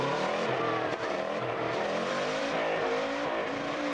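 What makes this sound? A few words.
car engine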